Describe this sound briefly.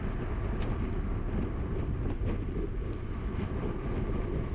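Wind buffeting a bike-mounted GoPro's microphone during a fast downhill ride, heard as a steady, dense rumble, mixed with tyre noise on the asphalt.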